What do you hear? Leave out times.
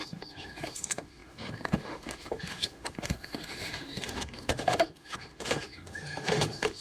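Irregular plastic clicks, knocks and scrapes of hand work on a car's interior door trim panel: a screwdriver prying in the armrest and the power-window switch's wiring connector being worked loose.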